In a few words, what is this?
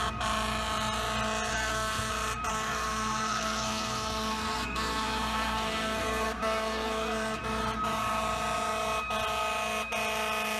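air horn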